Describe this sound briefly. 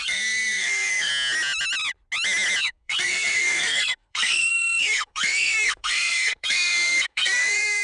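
Hand-held fox call blown with the hand cupped around it, giving about a dozen loud, wailing squeals in quick succession, each rising and falling in pitch. It imitates a prey animal's distress cry to draw foxes in.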